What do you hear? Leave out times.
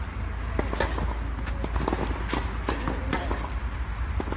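Tennis rally on a clay court: rackets striking the ball with sharp pops.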